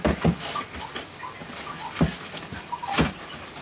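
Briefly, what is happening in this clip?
Goods being packed into a cardboard box.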